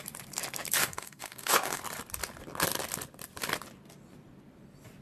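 Wrapper of a baseball card pack being torn open and crinkled by hand, in a run of short crackling bursts that stop about three and a half seconds in.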